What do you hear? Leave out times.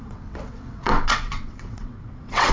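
A sealed hockey card box being handled and opened with a box cutter.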